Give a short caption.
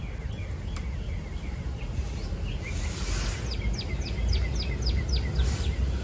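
Outdoor ambience of a low, unsteady rumble of wind on the microphone, with a songbird calling.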